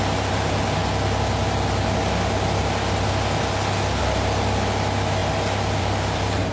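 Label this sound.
spray washer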